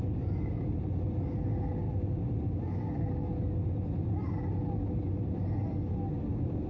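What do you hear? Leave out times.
Jet airliner cabin noise heard from a window seat over the wing: a steady, loud rumble of the engines and airflow with a steady hum running through it.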